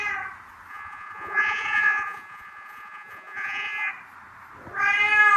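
Domestic cat meowing four times, a drawn-out meow every second and a half or so, the last one the longest.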